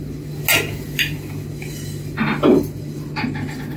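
A metal spoon clinking against the rim of a large metal cooking pot as ground black pepper is tipped in: one sharp clink a little under a second in, a lighter one half a second later, then softer knocks and scrapes.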